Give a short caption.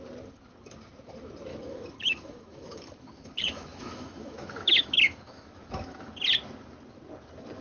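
A flock of budgerigars chattering and warbling continuously.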